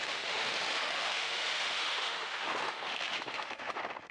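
Fish-food pellets pouring from a bag into the metal hopper of an automatic fish feeder: a steady rushing hiss that thins out and fades near the end as the bag empties.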